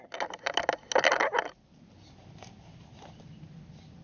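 Leather latigo strap of a western saddle being handled and pulled through the cinch's metal D-ring, a close run of scraping and clinking for just under two seconds while the cinch is tied. After that only a faint steady low hum remains.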